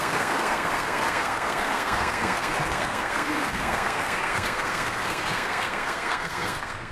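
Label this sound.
applause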